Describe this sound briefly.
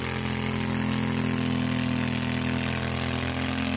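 Engine of a modified garden pulling tractor with open exhaust stacks, running steadily at a nearly constant speed with only slight dips in pitch.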